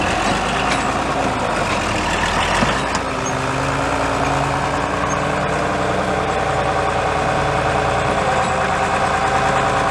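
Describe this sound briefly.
A John Deere 4230 tractor's six-cylinder diesel engine idling steadily, its pitch wandering a little.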